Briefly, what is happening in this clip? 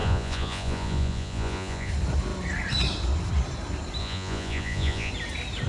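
Small birds chirping in short, scattered calls.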